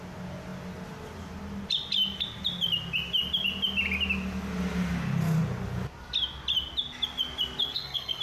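Orange-spotted bulbul (cucak rengganis) singing two phrases of quick, bright notes that step down in pitch, one starting about one and a half seconds in and one about five and a half seconds in. A low hum underneath stops about five and a half seconds in.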